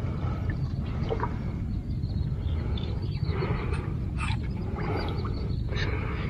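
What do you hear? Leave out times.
Steady low wind rumble on the microphone, with repeated short rustles and snaps of branches and leaves as someone climbs through a fallen tree.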